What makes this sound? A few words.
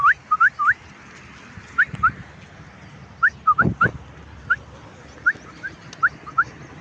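dog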